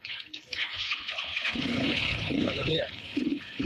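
Motorcycle loader rickshaw's single-cylinder engine being kick-started, a burst of engine noise about a second in, with voices over it.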